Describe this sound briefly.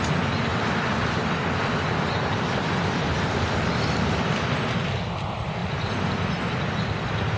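Steady city street traffic: a city bus's engine running as it pulls through an intersection, with taxis and other cars driving past.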